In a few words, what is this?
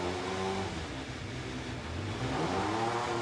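race car engine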